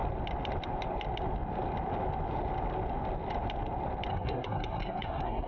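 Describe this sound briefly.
Steady wind and tyre rolling noise of a bicycle ride picked up by a camera travelling with the bike.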